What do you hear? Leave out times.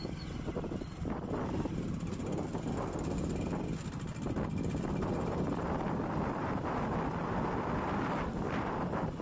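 Two-wheeler engine running steadily while riding along a road, with road and wind noise.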